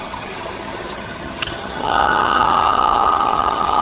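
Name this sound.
chime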